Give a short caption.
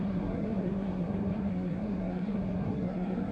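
John Deere tractor's six-cylinder diesel engine running steadily, heard from inside the cab.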